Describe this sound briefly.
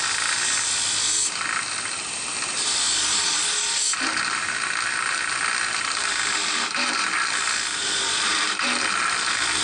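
Wire wheel on a bench grinder brushing rust and scale off an old knife blade held against it: a steady scratching noise that changes in tone several times as the blade is moved across the wheel.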